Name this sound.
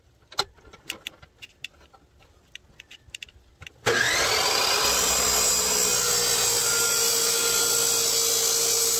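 cut-off saw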